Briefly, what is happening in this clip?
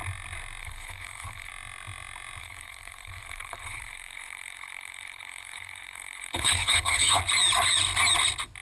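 Electric RC plane's speed controller powering up as the flight battery is plugged in: a click from the connector.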